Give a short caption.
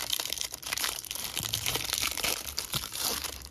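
Clear plastic wrapper crinkling and crackling as hands tear it open and peel it off a stack of trading cards, with a dense run of sharp crackles all through.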